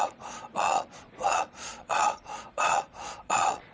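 Rhythmic breathy exhalations in a steady pulse, a strong breath about every 0.7 s alternating with a weaker one, in the style of a zikr breath-chant that keeps time under an a cappella ilahi between sung lines.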